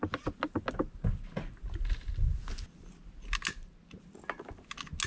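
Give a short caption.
Handling noise of charcoal briquettes and a small portable grill being set up.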